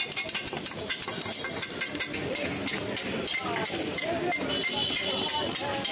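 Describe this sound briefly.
Metal spatula rapidly clacking and scraping against a flat iron griddle as it chops and tosses chicken masala, a fast steady clatter of metal on metal.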